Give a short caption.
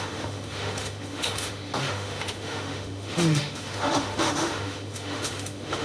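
A spoon or spatula stirring thick okra soup in a pot, with scattered clicks and scrapes of the utensil against the pot over a steady low hum.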